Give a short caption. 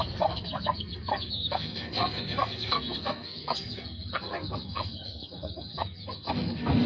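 Ten-day-old desi chicks peeping.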